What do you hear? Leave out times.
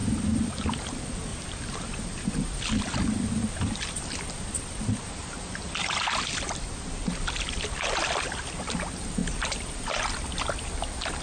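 Shallow muddy water splashing and sloshing as a person wades and sweeps her hands through it, groping for fish by hand.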